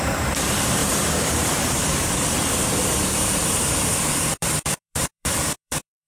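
Small airbrush compressor running steadily, with the hiss of air from the airbrush over it. The sound cuts out to dead silence for a moment just after the start and again in several short dropouts near the end.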